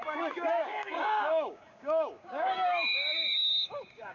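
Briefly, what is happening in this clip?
Voices shouting on a lacrosse sideline.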